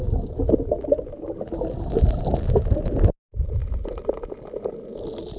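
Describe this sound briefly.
Muffled underwater sound from a camera submerged while snorkeling: water sloshing and gurgling, with a few short hissing bursts of bubbles.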